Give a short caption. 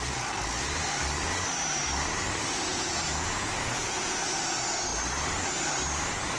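Mitsubishi Fuso 6D22 straight-six diesel truck engine running steadily on a test stand after its overhaul, loud.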